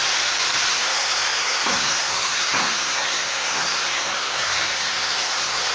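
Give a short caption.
Chopped spinach sizzling as it sautés in oil in a pan, a steady hiss, while a wooden spoon stirs through the leaves with a few soft knocks.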